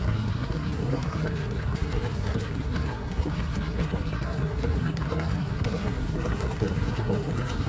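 Water rushing and trickling steadily along the hull of a moving fishing kayak, with a low rumble underneath.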